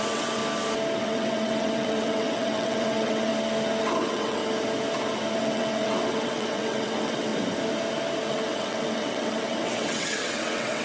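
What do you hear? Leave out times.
Hyundai Wia KBN-135 CNC horizontal boring and milling machine running.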